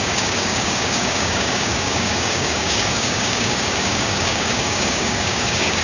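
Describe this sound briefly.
Heavy rain falling steadily through leafy trees, a dense even hiss dotted with small drop taps.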